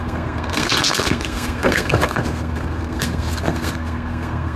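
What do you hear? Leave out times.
A deck of oracle cards shuffled by hand.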